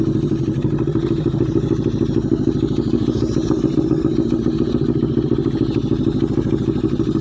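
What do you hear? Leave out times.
Motorcycle engine running steadily at low speed while riding over a rough dirt and gravel trail, heard from the rider's own bike.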